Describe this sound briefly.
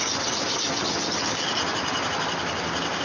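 Steel knife blade being stroked rapidly and continuously against a hand-held sharpening stone, a faint, steady scraping as the edge is refined after the coarse stones.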